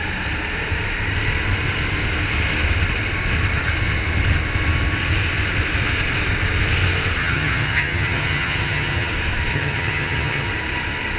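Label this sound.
go-kart engine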